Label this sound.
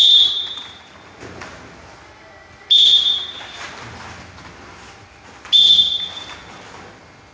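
whistle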